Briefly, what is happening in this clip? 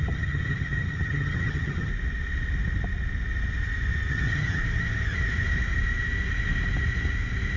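Motorcycle engine running at low road speed, heard from on the bike over a steady low rumble.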